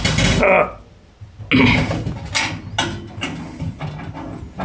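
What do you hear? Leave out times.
Screwdriver tightening the terminal screws of an oven heating element: several short metal scrapes and clicks.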